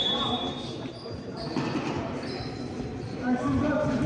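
A referee's whistle blows once, a single steady high note about a second long, the usual signal for the serve in volleyball. Voices follow near the end.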